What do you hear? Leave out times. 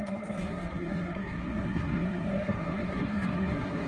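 Electric bounce-house blower running steadily with an even hum, inflating the castle.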